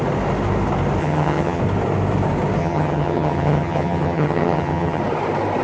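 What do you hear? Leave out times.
Amphibious duck tour vehicle under way on the water: its engine drones steadily with a low hum, over the rush of water churning in its wake.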